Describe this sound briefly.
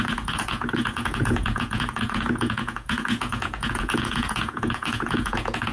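Fast, continuous typing on an Emstone Groove T mechanical keyboard with fully lubed 45 g Milky v2 linear switches, giving dense, soft keystroke clacks.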